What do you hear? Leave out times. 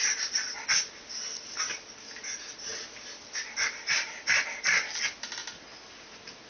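A dog rolling and wriggling on its back on a bed, panting and snuffling in short, irregular bursts while its body rubs against the bedding.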